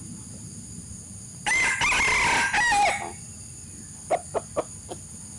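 A rooster crowing once, a loud cock-a-doodle-doo starting about one and a half seconds in and lasting about a second and a half, followed by four short clucks.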